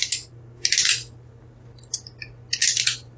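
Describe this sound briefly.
Squeeze-handled metal batter scoop working as batter is portioned into a metal muffin tin.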